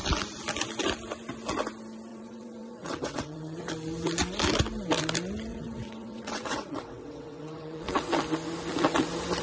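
Bissell upright vacuum running over carpet, its motor humming steadily while dry lentils rattle and crackle up through the brush head. The hum's pitch dips briefly twice around the middle.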